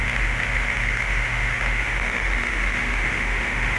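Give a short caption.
Steady static hiss over a low electrical hum.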